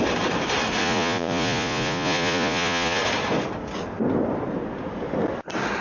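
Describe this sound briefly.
"Festival" ground fountain firework spraying sparks with a steady hiss and many small crackles.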